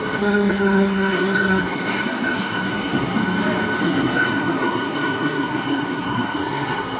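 Eastern Railway EMU local train coaches running past close by as the train slows into the station: a steady loud rumble of wheels on rail, with a steady high-pitched squeal and a low motor hum that slowly falls in pitch as it decelerates.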